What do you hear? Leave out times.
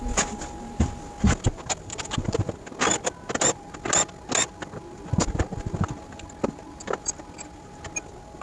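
Scattered sharp clicks, knocks and light metallic clatter of hand tools on bolts and plastic trim at a pickup's front end as the grille shutter assembly is unbolted.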